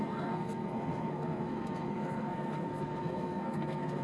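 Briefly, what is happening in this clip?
Airliner cabin noise while taxiing: the jet engines at idle give a steady rumble with a constant high whine, under indistinct passenger chatter.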